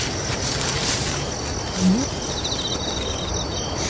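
Night insects chirping steadily in the background, with a short fast trill about two thirds of the way in, and one brief low sound about two seconds in.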